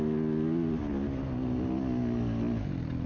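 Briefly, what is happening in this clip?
Off-road vehicle engine revving hard under riding.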